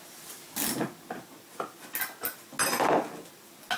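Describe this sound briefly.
Hand tools and bolt hardware clinking and knocking against an aluminium angle bar on a wooden workbench. A few irregular metallic knocks.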